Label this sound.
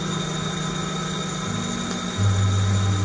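coffee roaster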